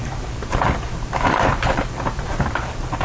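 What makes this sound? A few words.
chip bag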